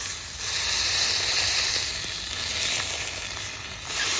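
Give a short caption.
Rack of lamb searing on a hot grill pan, the fat sizzling loudly and steadily.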